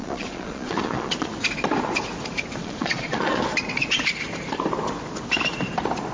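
A tennis rally on a hard court: a string of sharp knocks from the ball being struck by rackets and bouncing, starting about half a second in, with short high squeaks from the players' shoes among them.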